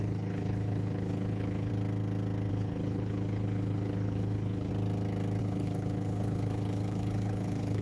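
Engine of a motorized outrigger boat running steadily while under way, a constant low drone that holds one pitch.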